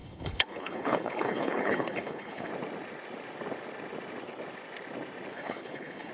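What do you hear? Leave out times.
Wind rushing over the microphone outdoors.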